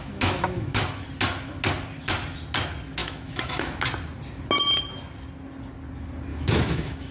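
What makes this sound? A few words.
grill basket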